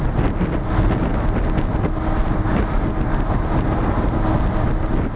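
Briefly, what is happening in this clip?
A vehicle driving at highway speed: steady engine and road noise with a constant low hum.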